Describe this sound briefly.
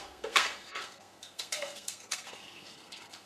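Scattered clunks, scrapes and rattles of a kitchen oven being opened and a baking tray being taken out and handled.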